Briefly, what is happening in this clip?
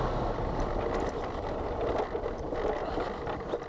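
Small motorcycle engine running on a rough dirt road, heard through a helmet-mounted camera under steady wind and road noise.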